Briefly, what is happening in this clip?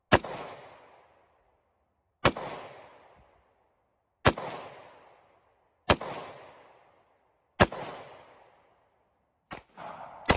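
Gunshots.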